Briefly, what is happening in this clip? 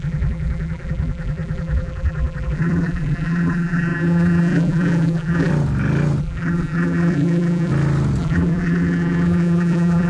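Off-road vehicle engine idling with a fast, even pulse.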